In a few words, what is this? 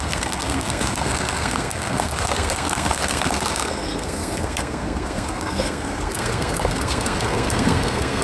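rain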